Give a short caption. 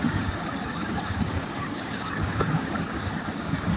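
A hand brushing across drawing paper in a few short passes, with low bumps from handling the sheet.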